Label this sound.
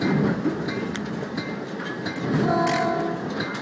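train horn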